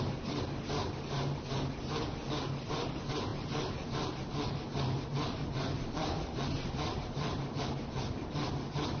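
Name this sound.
person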